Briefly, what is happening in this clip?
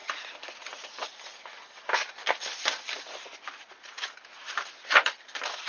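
Sheets of paper being folded, creased and shuffled by hand, with irregular rustles and a few sharp taps.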